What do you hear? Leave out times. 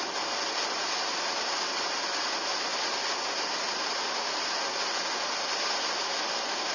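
Steady road noise of a car driving at speed, heard from inside the car: an even rush of tyre and wind noise with no change in pace.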